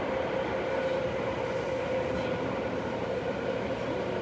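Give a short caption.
Running noise heard inside a Tobu 9000 series electric train car travelling through a subway tunnel.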